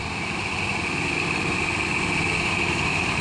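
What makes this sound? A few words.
truck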